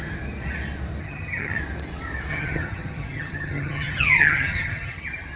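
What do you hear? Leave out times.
Currawongs calling: many overlapping whistled calls, with a few loud, sharply falling whistles standing out.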